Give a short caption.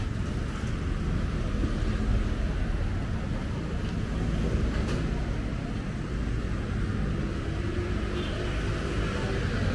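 Street traffic: the steady low rumble of passing cars.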